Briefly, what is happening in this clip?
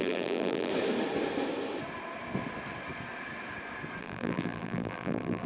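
Passenger train coaches rolling past close by at speed, a loud steady rush of wheels on rails.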